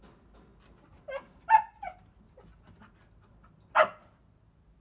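A dog barking: three short yelping barks in quick succession about one and a half seconds in, then two single loud barks about a second apart near the end.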